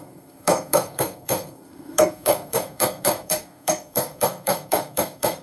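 A hammer tapping a steel pin set in the top cap of a lathe live centre held in a vise, driving the threaded cap round to loosen it. Light, ringing metal-on-metal taps come in two short bursts, then settle into a steady run of about four a second.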